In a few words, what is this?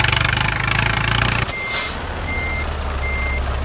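reversing alarm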